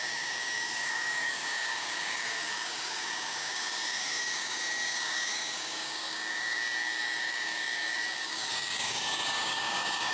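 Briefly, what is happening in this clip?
Electric blow dryer running steadily: a rushing blow of air with a thin, steady high whine.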